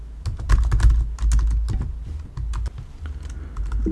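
Typing on a computer keyboard: a quick run of keystrokes over about three seconds as a short line of text is entered.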